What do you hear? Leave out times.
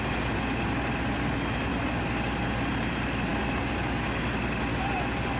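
Fire engine diesel engines running steadily, a loud, dense mechanical noise with a deep low rumble that is heavier through the first part.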